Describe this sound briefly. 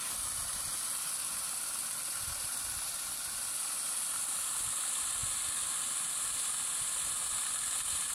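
Solar-powered paddle wheel aerator churning pond water: a steady hiss of splashing spray from the turning paddle wheel.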